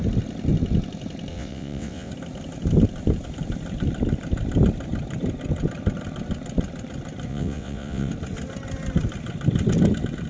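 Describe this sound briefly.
Single-cylinder diesel engine of a two-wheel walking tractor running steadily as it pulls a trailer across a harvested paddy.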